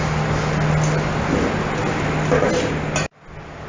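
Metal spoon stirring and scraping broken wheat in a metal pot, with a few clinks against the pot near the end before the sound breaks off briefly.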